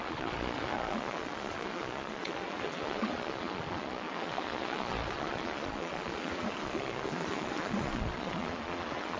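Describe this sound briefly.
Shallow stream running steadily over its bed, an even rush of water.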